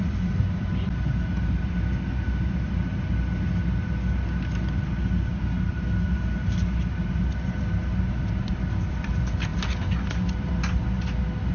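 Steady low rumble of a Boeing 737-900's passenger cabin with a faint steady hum over it, and paper rustling as glossy magazine pages are turned, several times in the second half.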